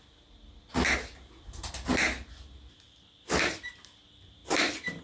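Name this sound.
knock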